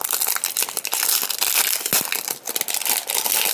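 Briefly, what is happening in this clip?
Thin clear plastic wrap crinkling and tearing as it is pulled off a 2x2 speed cube by hand.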